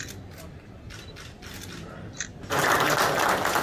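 A few faint clicks, then a roomful of people breaks into applause about two-thirds of the way through, greeting the signing of an agreement.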